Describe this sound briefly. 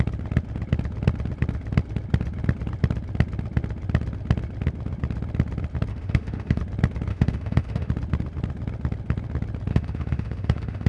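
Harley-Davidson Forty-Eight's air-cooled 1200 cc V-twin with Vance & Hines exhaust pipes running at low, steady revs: a rapid train of sharp exhaust pulses of uneven loudness over a low rumble.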